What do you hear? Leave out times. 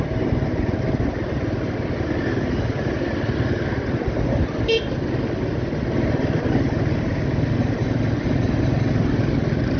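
Steady street-traffic noise of motorbike and car engines passing on a busy city road.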